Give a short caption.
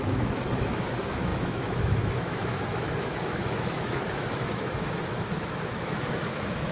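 Heavy downpour drumming on a car's roof and windshield, heard from inside the car.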